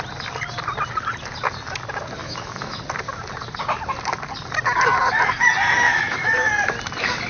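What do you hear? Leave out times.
Flock of gamefowl feeding.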